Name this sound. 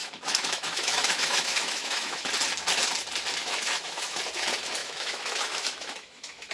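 snack bag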